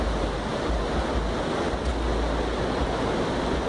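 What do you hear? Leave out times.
Heavy rain and muddy floodwater rushing across a flooded street, a steady, loud hiss of running water.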